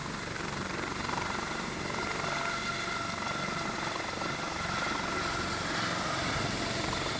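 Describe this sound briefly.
Eurocopter Dauphin air ambulance helicopter lifting off: loud rotor and twin turbine noise with a steady turbine whine.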